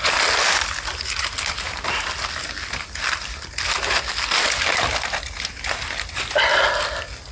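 Dry sticks clicking and snapping and green leaves rustling as they are handled and pushed into a pile of firewood, in irregular crackles with the sharpest snaps about four and a half seconds in.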